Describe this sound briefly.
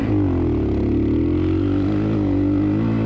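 Honda CRF450R single-cylinder four-stroke motocross bike ridden hard on the track, its engine revving up and falling back again and again as the throttle opens and closes.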